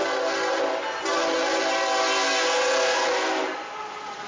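Train horn sounding a multi-note chord in two blasts, a short one and then a longer one of about two and a half seconds, over the running noise of a passing train.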